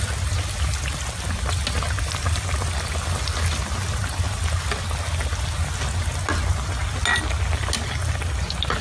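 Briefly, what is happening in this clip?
Battered banana pieces deep-frying in a wok of hot oil, a steady sizzle. Several sharp clicks come through it.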